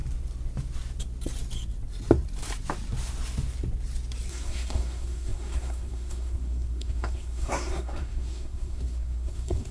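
Scattered metallic clinks and knocks from a stove's metal firebox door and fire tools as the fire is tended, over a steady low hum that throbs a few times a second.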